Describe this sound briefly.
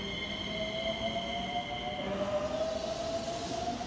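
JR West 225 series electric train pulling away from the platform. Its inverter-driven traction motors give a rising whine as it picks up speed, over a louder rumble of wheels.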